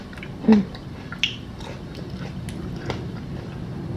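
A few light clicks and knocks over a low steady hum, the loudest about a second in: handling noise from the camera and the plastic food tub.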